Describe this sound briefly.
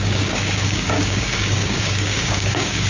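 Chopped ivy gourd and onion sizzling in oil in a pan as a wooden spatula stirs them.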